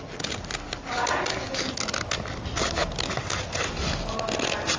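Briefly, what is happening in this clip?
Scissors snipping paper: a run of faint, irregular snips as a paper cutout is trimmed to shape.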